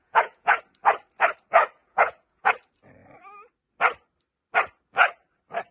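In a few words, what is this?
dog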